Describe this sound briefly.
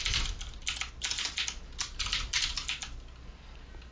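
Computer keyboard typing in fast runs of keystrokes.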